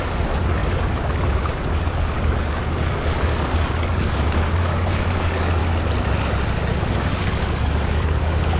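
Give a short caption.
Shallow spring creek running over cobbles: a steady rush of water.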